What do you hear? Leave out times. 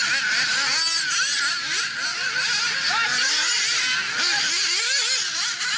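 Several nitro RC buggy engines running at high revs together, their high-pitched whine rising and falling in pitch as the cars accelerate and brake around the track.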